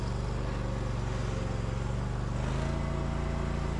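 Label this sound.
engine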